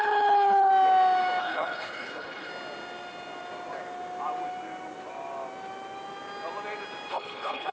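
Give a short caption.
Electric RC delta wing's brushless motor and 6x4 propeller whining in flight, heard from the ground.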